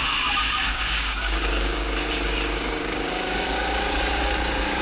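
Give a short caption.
Kart engine at racing speed, heard from on board with wind rumbling on the microphone.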